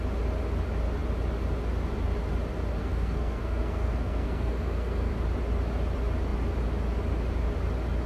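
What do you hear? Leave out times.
Steady, loud machinery drone with a deep rumble and a few faint steady tones: heavy deck machinery running as the derrick crane's boom is hoisted.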